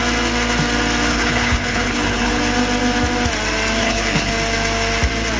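Electric mixer-grinder running, grinding fried peanuts, dry red chillies and garlic with a little water into a paste. Its steady motor whine sinks slowly in pitch, drops a step about three and a half seconds in, and winds down near the end.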